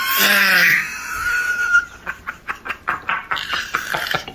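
A child's loud excited cry, then a run of quick bursts of laughter. A short thump near the end.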